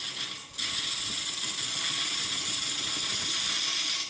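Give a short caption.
A turning tool cutting into a large wooden blank spinning on a wood lathe, a loud scraping hiss of shavings being peeled off.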